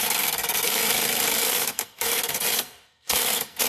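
Cordless impact driver hammering on a seized alternator belt-tensioner bolt that will not break free. It runs in one long run of rapid rattling blows, then in three shorter trigger bursts near the end.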